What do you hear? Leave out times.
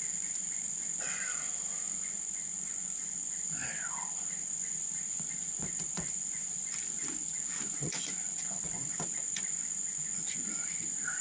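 Steady high-pitched chirring of crickets.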